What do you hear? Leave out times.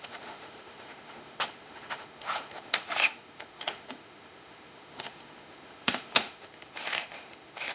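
Plastic Triamese twisty puzzle having its layers turned by hand: quick clusters of clacking turns and scraping, with short pauses between them.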